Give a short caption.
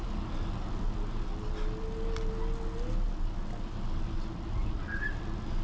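Steady low rumble of wind and tyre noise while riding a bicycle along an asphalt bike path.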